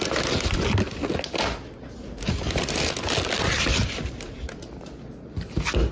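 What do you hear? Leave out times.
Plastic food packaging and a shopping bag crinkling and rustling as groceries are handled and unpacked, in irregular bursts with short pauses between.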